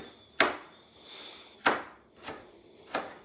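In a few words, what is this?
knife chopping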